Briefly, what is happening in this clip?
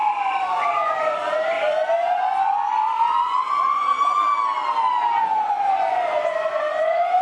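Several police car sirens wailing at once, their slow rises and falls overlapping out of step.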